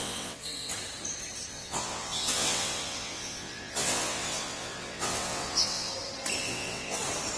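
Badminton rally: sharp racket strikes on the shuttlecock about every second, mixed with footfalls and short high squeaks of shoes on the court mat, in a large hall.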